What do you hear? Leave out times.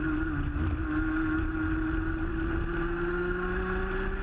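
Rotax Junior Max 125cc two-stroke kart engine at racing speed, heard from on board.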